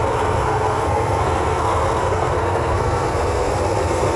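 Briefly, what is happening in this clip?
Boeing 737-800's CFM56-7 turbofan engines at taxi power: a steady, loud jet whine and rumble.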